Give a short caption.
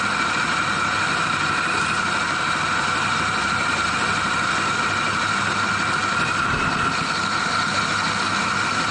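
Metal lathe running while a parting tool cuts into a spinning 3-inch mild-steel pipe, parting it off.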